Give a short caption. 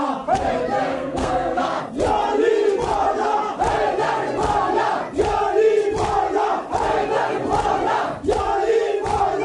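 Sina zani matam.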